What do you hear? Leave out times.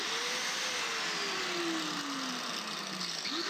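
Electric angle grinder grinding the sheet-steel edge of a truck door.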